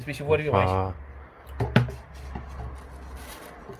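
A man's single drawn-out word, then one sharp knock of a wooden spoon against a glass jar as bee pollen is scooped out, followed by soft handling noise.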